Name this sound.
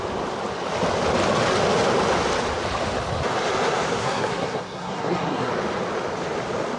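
sea waves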